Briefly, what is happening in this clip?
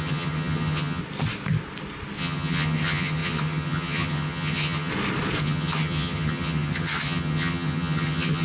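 Pembroke Welsh corgi puppy chewing and gnawing a canvas-and-rope toy: irregular soft clicks, rustles and crinkles of the fabric.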